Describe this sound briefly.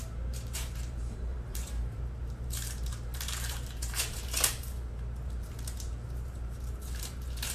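Bowman baseball trading cards being thumbed through one after another by hand: a run of short papery flicks and slides.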